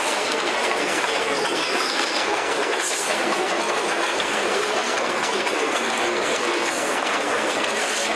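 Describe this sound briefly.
Freight train's boxcars and covered hoppers rolling past close by: steady, loud rumble and clatter of steel wheels on the rails, with a few brief high wheel squeals.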